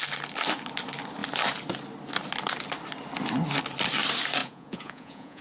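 Wrapper of a football trading-card pack being torn open and crumpled by hand: a run of sharp crinkling crackles, then a dense half-second scrunch a little after four seconds in.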